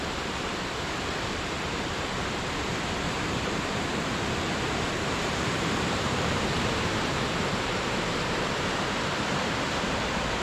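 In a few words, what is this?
ocean waves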